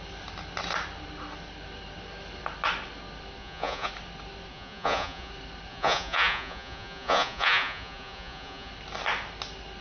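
Kitchen knife chopping red onion on a plastic cutting board: about a dozen separate chops at an uneven pace, several in quick pairs, each a sharp knock of the blade meeting the board.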